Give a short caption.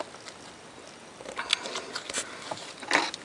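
Handling noises as fingers press cleaning putty into the ignition area on a car's plastic steering column.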